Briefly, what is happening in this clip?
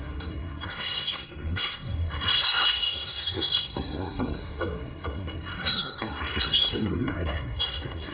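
Metal wrenches clinking and clanking, picked out of a set, knocked together and tried on a brake-line fitting, in scattered bursts of sharp ringing clinks.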